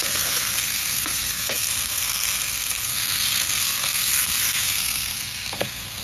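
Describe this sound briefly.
A veggie burger sizzling in a hot frying pan.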